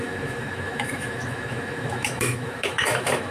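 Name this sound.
spoon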